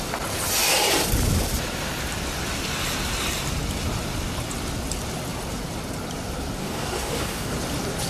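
Flooded river water rushing and lapping against a half-sunken wooden boat hull, with wind rumbling on the microphone. There is a louder rush about a second in.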